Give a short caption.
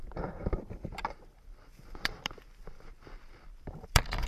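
Footsteps crunching through tall dry grass and brush, with stems scraping against clothing and a few sharp cracks of snapping twigs.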